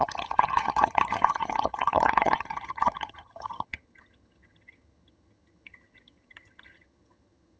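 Ninja CP301 coffee maker pouring a thin stream of freshly brewed hot tea into a ceramic mug. The splashing stops abruptly about four seconds in, leaving a few faint drips as the brew finishes.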